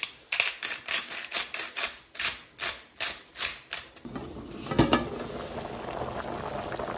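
Hand grinder of black pepper twisted over the pot, a quick run of grinding clicks about four a second for about four seconds. Then a pot of chicken and vegetables boiling at a rolling boil, with one knock shortly after.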